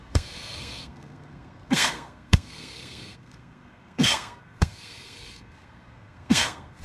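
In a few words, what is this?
breathing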